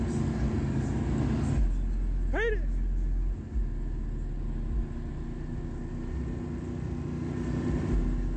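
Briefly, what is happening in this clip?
An ATV's engine runs steadily while riding, with low rumble from wind on the microphone.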